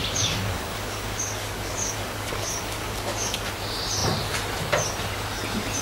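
Small birds chirping: a steady series of short, high chirps with a longer falling call about three and a half seconds in, faint over a low steady hum.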